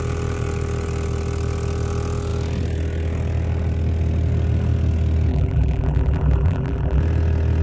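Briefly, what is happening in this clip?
Harbor Freight 459cc single-cylinder gas engine running steadily at speed, pushing a jon boat across open water.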